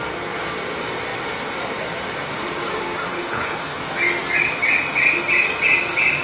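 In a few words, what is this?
chirp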